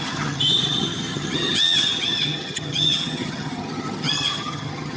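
A series of short, high-pitched chirping animal calls, each rising and falling, coming about once a second in small groups. A faint steady high tone sits behind them, and there is one sharp click about midway.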